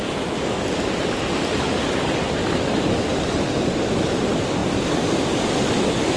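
Ocean surf breaking and washing up the sand, a steady rushing noise that swells slightly, with wind on the microphone.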